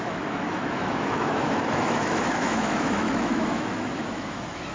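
A car driving past on the street, its tyre and engine noise swelling to a peak about two and a half seconds in and then fading, over steady street traffic noise.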